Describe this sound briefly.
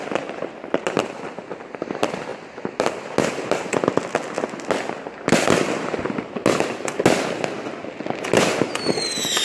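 Fireworks going off one after another, a steady run of bangs and crackles.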